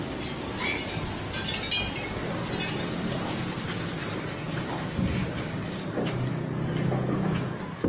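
A steady hiss with a few faint clinks, then sharp knocking on a door near the end.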